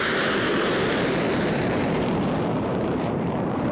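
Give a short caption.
EA-18G Growler's twin F414 turbofans on afterburner: a loud jet roar that builds as the jet comes in fast and low and holds as it climbs away.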